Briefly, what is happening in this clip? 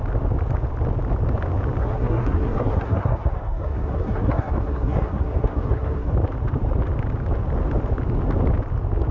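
Heavy wind buffeting the microphone of a camera riding along in a road bike race, a loud steady low rumble with rushing noise above it.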